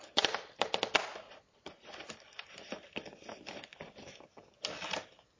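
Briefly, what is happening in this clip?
A corrugated cardboard pallet stacking protector being broken apart by hand along its perforation lines.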